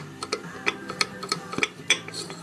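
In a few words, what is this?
feeler gauge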